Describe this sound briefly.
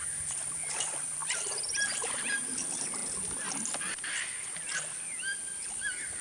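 Birds calling over and over in short repeated notes, over a steady high-pitched whine.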